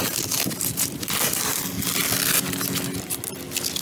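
Masking tape and paper being peeled off a tractor tyre and its freshly painted steel wheel rim: crinkling and short tearing rips, busiest in the first couple of seconds and thinning out after.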